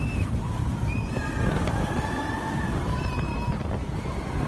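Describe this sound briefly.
Riders screaming on the Big Thunder Mountain mine-train roller coaster, several long high screams over heavy wind buffeting the microphone and the low rumble of the moving train.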